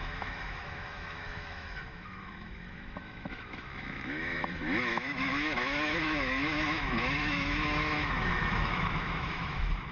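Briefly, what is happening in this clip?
Honda CR250 two-stroke motocross bike engine being ridden hard, its pitch rising and falling over and over as the throttle is opened and shut.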